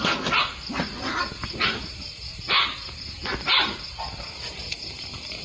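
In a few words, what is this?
dog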